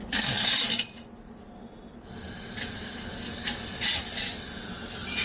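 Metal cooking utensils clatter briefly, then about two seconds in a steady hiss starts up, with a few light clicks over it.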